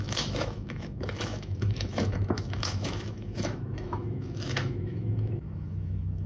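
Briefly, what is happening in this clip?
Crinkling and crackling of handled material in three clusters of sharp crackles.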